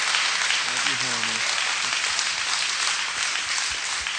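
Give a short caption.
An audience applauding.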